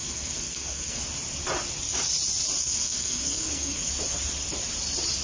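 Pork pieces sizzling on a wire grill grate over hot charcoal: a steady hiss that swells a little about halfway through, with a few light clicks of metal tongs.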